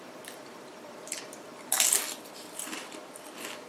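Tortilla chip being bitten and chewed with short crisp crunches, the loudest about two seconds in.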